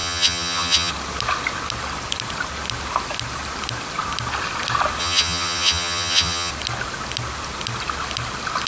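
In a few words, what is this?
clicking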